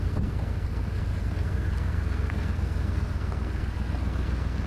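Large truck towing a bass boat on a trailer rolling slowly over gravel: a steady deep engine rumble with scattered crunches and pops of stones under the tyres.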